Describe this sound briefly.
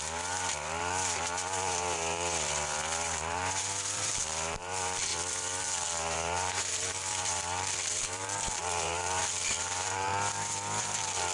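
Backpack brush cutter engine running hard, its pitch rising and falling continually as the cutting head works through dense weeds and undergrowth.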